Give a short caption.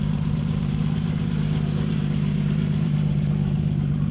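Mid-1960s Chevrolet C10 pickup driving slowly past with a loud, low engine rumble.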